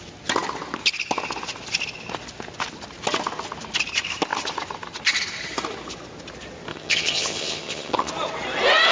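Tennis rally on a hard court: sharp ball strikes and bounces going back and forth about once a second, with brief squeaky tones between the hits. Crowd noise swells just before the end as the point finishes.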